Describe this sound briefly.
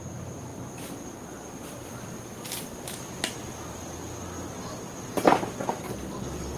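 Steady high cricket trill, with a few sharp knocks of wooden pallet boards being handled.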